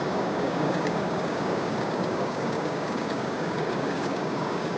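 Model freight train of tank wagons rolling past on a layout: a steady rolling rumble of wheels on the track, with a few faint clicks.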